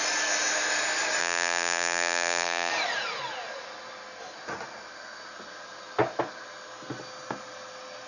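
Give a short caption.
A sharp knock.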